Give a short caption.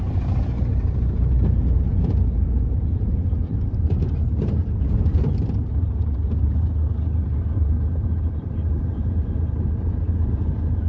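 Cabin noise of a Tata Magic passenger van on the move.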